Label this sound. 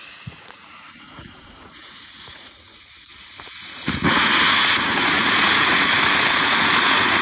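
firework fountain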